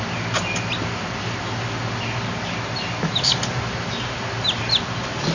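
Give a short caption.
Young chicks peeping.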